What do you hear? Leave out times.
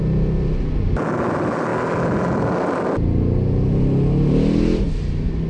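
Twin-turbocharged 427 cubic-inch LS V8 heard from inside the car's cabin.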